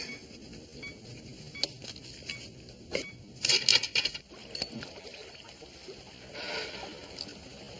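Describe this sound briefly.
Water splashing and lapping in an indoor swimming pool as a man swims, among scattered light clicks and rustles.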